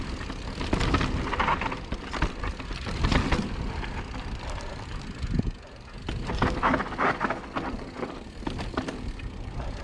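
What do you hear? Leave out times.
Mountain bike riding over rough trail: tyre noise on dirt and rock with frequent rattles and knocks from the bike, in uneven surges.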